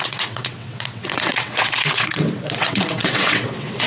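Plastic packaging crinkling in the hands: packs of rubber loom bands and a plastic shopping bag being handled, an irregular run of crackles that grows busier after the first second or so.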